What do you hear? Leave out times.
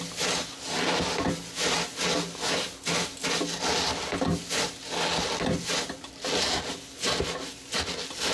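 Wooden spoon stirring Rice Krispies cereal into melted marshmallow in a stainless steel saucepan.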